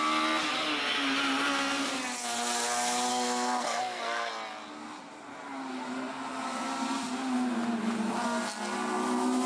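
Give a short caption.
Honda Civic race car's four-cylinder engine revving hard on a hill climb.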